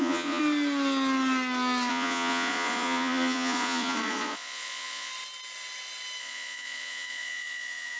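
Benchtop router table with its cutter milling a profile into a wooden block: a motor whine that sags and wavers in pitch under the load of the cut. About four and a half seconds in it cuts abruptly to a steadier, higher whine of the router running as a board is fed past the fence.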